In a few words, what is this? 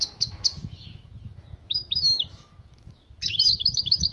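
goldfinch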